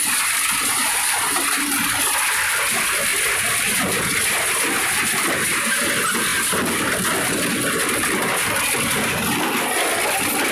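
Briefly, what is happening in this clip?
Twin-shaft scrap metal shredder at work on steel roofing and profile scrap: a steady, loud hiss of metal being torn and scraped, with no separate bangs.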